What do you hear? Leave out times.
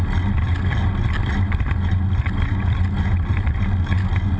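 Steady low rumble of wind and road noise at a bicycle-mounted GoPro while riding, with the odd faint knock.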